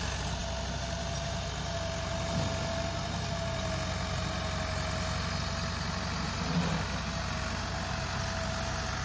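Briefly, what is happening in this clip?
Massey Ferguson 385 tractor's four-cylinder diesel engine running steadily while pulling a loaded trolley.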